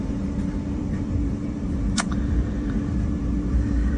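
Steady low background hum with a faint constant tone, and a single brief click about two seconds in.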